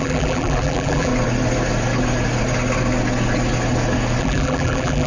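Steady low hum under a faint, even hiss, with no distinct events.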